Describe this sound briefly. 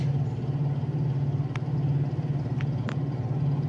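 National F-EY149 140 cm industrial ceiling fan running: a steady low motor hum with the rush of the blades. It spins slowly, which the owner puts down to a weakened capacitor.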